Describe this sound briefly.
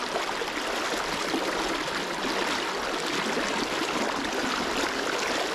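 Fast river current rushing past close to the microphone, a steady loud rush of water. The current is too fast for fishing this spot.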